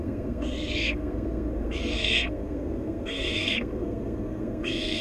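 Barn owl nestling giving four harsh hissing calls, each about half a second long and spaced evenly about a second and a half apart: the hissing 'snore' that barn owl chicks use to beg for food. A steady low hum from the nest-box camera runs underneath.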